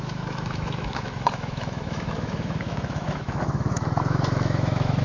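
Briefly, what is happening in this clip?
Diesel locomotive engine running with a low, steady rumble that grows gradually louder as the train approaches.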